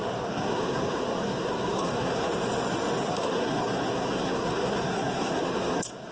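Steady background hiss with a few faint light clicks and rustles from handling garlic cloves and their papery skins. A sharp click comes about six seconds in, after which the background drops quieter.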